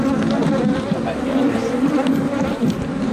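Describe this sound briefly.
Honey bees buzzing in large numbers around an opened hive, a steady hum with single bees zipping close past. The colony is stirred up from the hive being opened and worked.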